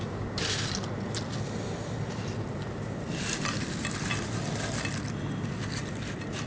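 Crisp fried fattoush bread pieces rustling and clattering as they are tipped from a ceramic bowl and laid around the edge of a plate, in short bursts about half a second in and again around three and a half seconds in, over a steady low hum.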